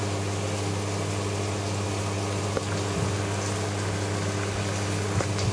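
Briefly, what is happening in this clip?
Steady electrical hum of reef-aquarium pumps, a low drone with evenly spaced overtones, with a few soft clicks now and then.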